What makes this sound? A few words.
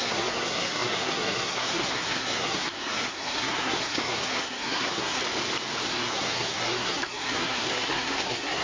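waterslide water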